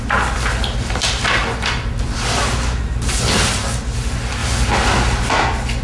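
Sheets of paper rustling as pages are handled and turned, with a few light knocks of hands and a book on a wooden tabletop, the sharpest one near the end.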